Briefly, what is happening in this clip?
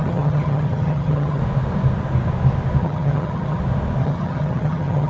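MBTA subway train running through a tunnel, heard from inside the car: a steady low rumble of wheels on rail with a faint, steady high tone above it.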